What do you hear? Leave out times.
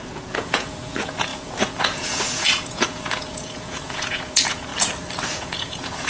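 A person chewing a mouthful of salmon sushi: quiet, scattered wet mouth clicks and smacks.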